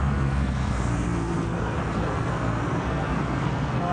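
Steady motorway traffic noise from cars and vans passing at speed on the carriageway alongside. It is a continuous low rumble of tyres and engines, with no single vehicle standing out.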